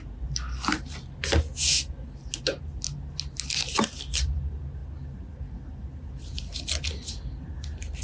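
Short scratchy rubbing strokes and light clicks of a cotton-wrapped wooden stick being worked around a toenail's edge to wipe off polish smudges, with latex gloves rustling against the foot. A sharp tap about four seconds in is the loudest sound, and the strokes pause briefly before bunching up again near the end.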